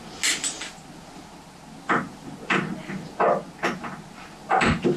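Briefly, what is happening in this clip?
A few small clicks and knocks from handling the screw and door fittings.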